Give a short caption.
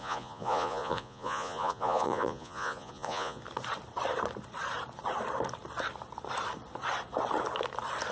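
Wooden spoon stirring a thick soapy mixture in a basin.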